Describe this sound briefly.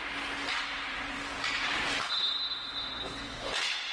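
Ice hockey practice sounds in an indoor rink: a string of sharp clacks from sticks and pucks hitting pads and ice.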